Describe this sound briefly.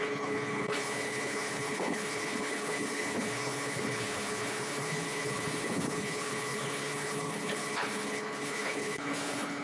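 A steady hum of several held tones over a faint hiss, with the set of tones shifting a few times.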